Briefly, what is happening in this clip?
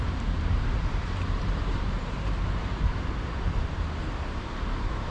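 Outdoor ambience: a steady low rumble with an even hiss above it, with no distinct events or bird calls standing out.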